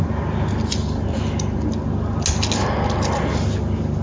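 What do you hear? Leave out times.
Handling of stainless-steel wristwatches over a steady low room hum.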